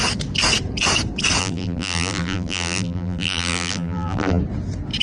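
Aerosol spray paint can spraying gold paint in a string of short hissing bursts, about two a second, with one longer spray near the four-second mark. About four and a half seconds in comes a sharper, louder burst.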